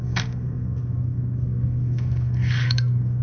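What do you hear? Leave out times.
Spinning reel working as a fish is fought on a fishing rod: three bursts of metallic whirring and rasping from the reel, with a couple of sharp clicks before them, over a steady low hum.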